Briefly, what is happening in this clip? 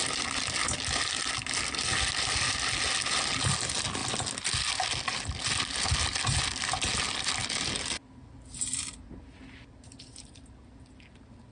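A few knife taps on a wooden cutting board.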